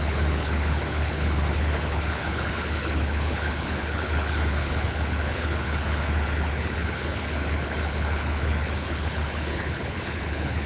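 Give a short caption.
Diesel train standing at the platform with its engine idling: a steady low rumble that hardly changes.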